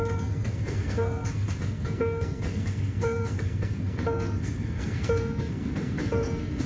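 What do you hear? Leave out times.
A freight train of oil tank wagons rolls steadily past over the rails with a low rumble and wheel clatter.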